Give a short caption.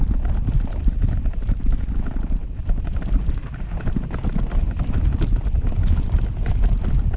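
Mountain bike clattering over a rough, sandy trail, with many quick irregular knocks and rattles throughout and a heavy low rumble of wind on the microphone.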